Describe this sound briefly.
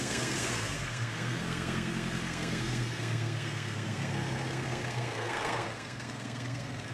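Nissan KA24DET turbocharged 2.4-litre four-cylinder in a Datsun 510 running at a steady idle.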